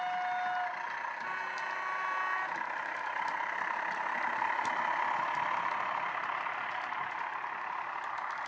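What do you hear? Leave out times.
DCC sound decoder in a Heljan OO gauge Class 14 model diesel, playing from the model's onboard speaker.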